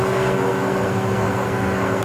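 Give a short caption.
A steady machine hum with a few fixed tones over a low noise.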